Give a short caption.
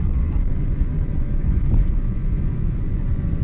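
Jet airliner cabin noise: a loud, steady low rumble with a thin steady high tone above it.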